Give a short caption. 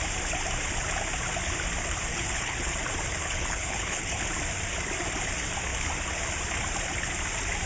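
Steady running and trickling water in a garden koi pond, with a few faint splashes as spawning koi thrash at the surface.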